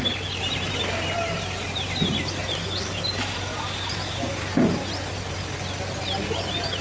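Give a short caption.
Birds chirping faintly over a steady low hum, with a few short, low, soft sounds.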